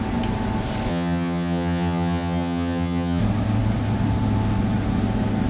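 Steady low mechanical hum with a few faint higher tones over a background hiss.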